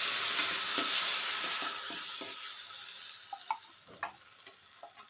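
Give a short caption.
Wet ground rasam paste dropped into hot coconut oil in a stainless-steel pan.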